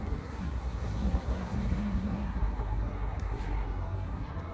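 Steady low outdoor rumble on the phone's microphone, with a low steady hum that stops a little past halfway.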